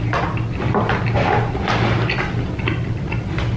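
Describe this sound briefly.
Close-up eating sounds: irregular wet smacks and crunches of chewing fried chicken wings, with a steady low hum underneath.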